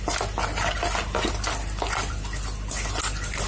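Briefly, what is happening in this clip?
Melamine spoon stirring a thick seasoning paste in a stainless steel pot, in many short scraping clicks against the metal.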